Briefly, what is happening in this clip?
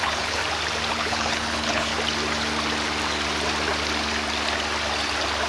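Shallow stream trickling and burbling over rocks in a steady rush.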